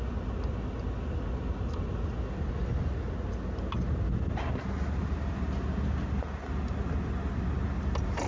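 2015 Ford F-150's engine idling in Park, a steady low hum heard from inside the cab. About eight seconds in, a brief loud cluster of clicks and rattle.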